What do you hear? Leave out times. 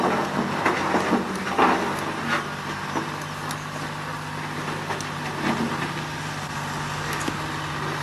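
Heavy diesel machinery running: a crawler bulldozer's engine hums steadily as it pushes rubble, with scattered knocks. After a sudden cut, a dump truck's engine runs louder while its bed is raised to tip its load.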